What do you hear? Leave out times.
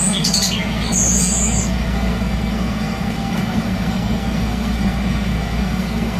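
Air conditioner running with a steady low hum.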